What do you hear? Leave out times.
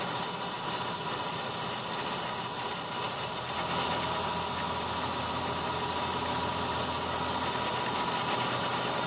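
CNC milling machine cutting aluminium with an end mill under flood coolant. It makes a steady, even cutting noise with a constant whine and a high hiss that holds without breaks.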